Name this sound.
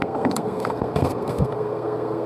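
plastic toy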